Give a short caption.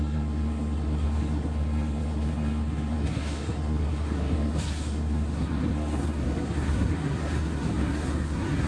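Freight train cars, covered hoppers and gondolas, rolling past: a steady deep rumble of wheels on rail.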